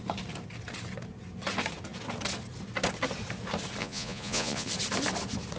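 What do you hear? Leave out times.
Paper and cardboard rustling and rubbing in irregular scrapes, with a few small clicks: shadow puppets being pushed and brushed against the paper screen of the puppet theatre.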